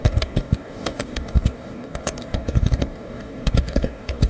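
Typing on a computer keyboard: quick runs of keystrokes, with a sparser pause of about a second and a half in the middle, then another fast burst near the end.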